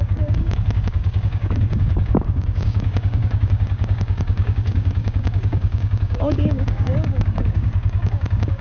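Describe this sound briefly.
Several Polaris RZR 570 UTVs, single-cylinder engines, idling together: a steady low drone with fast, even pulsing.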